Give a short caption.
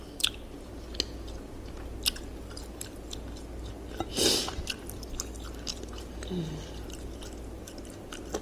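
Close-miked chewing of bakso meatballs with crunchy cartilage: wet mouth clicks and small crunches scattered throughout.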